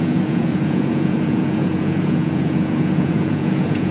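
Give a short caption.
Fire engine driving at highway speed, heard from inside the cab: loud, steady engine drone and road noise with a constant low hum.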